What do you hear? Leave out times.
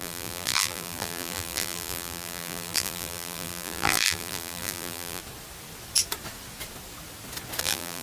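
Plastic model kit parts being snipped from the runner with hobby side cutters.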